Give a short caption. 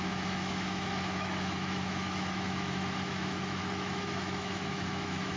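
Heavy diesel road-construction machinery running steadily at a constant engine speed.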